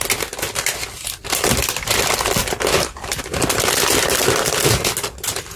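Crinkling and rustling of plastic packaging being handled, in several bursts with short pauses.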